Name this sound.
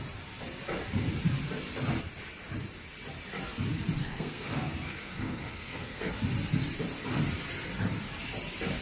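mask machine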